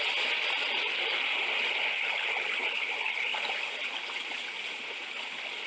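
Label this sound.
river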